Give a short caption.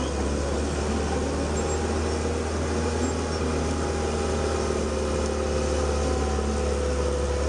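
The John Deere diesel engine of a 1999 John Deere 160LC excavator running steadily, a constant low hum with a fainter whine that slowly wavers in pitch.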